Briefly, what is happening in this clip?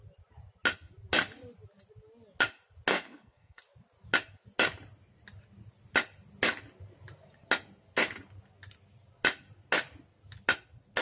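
Hammer blows on metal as a part is driven into a Kamco power tiller's gearbox housing.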